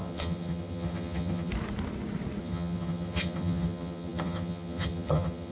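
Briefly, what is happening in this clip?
Screwdriver tip prying a small rubber O-ring off a brass coolant temperature sensor: scattered light clicks and scrapes of metal on metal and rubber.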